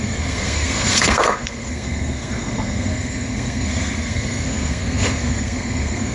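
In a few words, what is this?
metal fittings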